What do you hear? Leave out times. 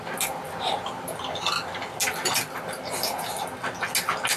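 Close-miked eating sounds: chewy tteokbokki rice cakes being chewed.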